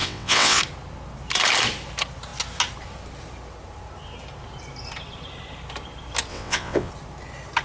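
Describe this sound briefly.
Tool driving T40 Torx bolts into the Can-Am's plastic underbody cover: scattered clicks and knocks of tool and parts.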